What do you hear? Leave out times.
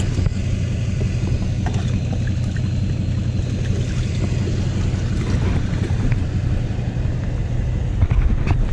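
Footsteps and clothing rustle of a person walking with a body-worn camera, over a steady low rumble.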